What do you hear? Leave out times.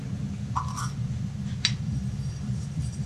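Rubbing and scrubbing on metal parts, with a few clicks, in short rough stretches.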